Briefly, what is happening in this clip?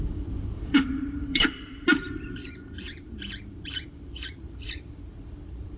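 Peregrine falcon feeding its eyases: a string of sharp clicks and snaps as the adult tears prey, mixed with short high chirps, several of them loud.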